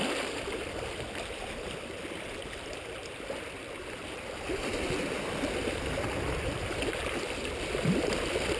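Sea water lapping and sloshing against shoreline rocks, a steady wash with small surges, one a little louder about seven and a half seconds in.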